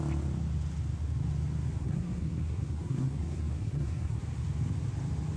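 Motorcycle and car engines idling and pulling away together, a steady low engine rumble from a crowd of road traffic.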